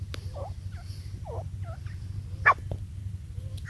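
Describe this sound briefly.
Grey francolins giving a few short, scattered calls.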